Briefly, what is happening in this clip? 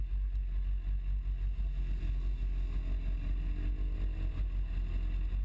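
BMW S1000RR inline-four engine heard from an onboard camera with heavy wind rush.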